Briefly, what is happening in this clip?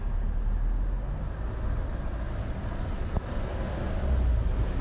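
Car driving on unplowed snow-covered streets: a steady low rumble of engine and tyres.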